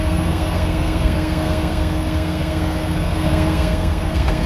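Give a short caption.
Scania L94UB single-deck bus's rear-mounted diesel engine heard from inside the saloon, working hard on the move with a steady, loud drone and road noise. A higher whine sits over the drone and drops out and returns a few times.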